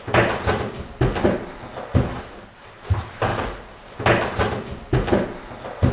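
A series of heavy wooden knocks and bumps, roughly one a second, some in quick pairs.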